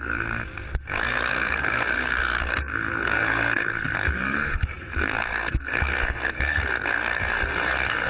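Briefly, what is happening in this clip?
Youth ATV engine, heard from a camera mounted on the quad, revving up and down as it is ridden hard over a rough dirt trail, with its pitch rising and falling several times. Sharp knocks and clatters from the machine hitting bumps are mixed in throughout.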